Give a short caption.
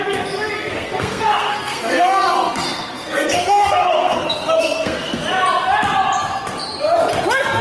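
Live game sound of a basketball game on a hardwood gym floor: sneakers squeaking, a basketball being dribbled and bouncing, and players calling out, in a large echoing hall.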